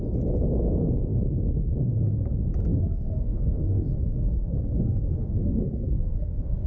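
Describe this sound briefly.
Wind buffeting the microphone as a steady low rumble, with water sloshing against a boat hull.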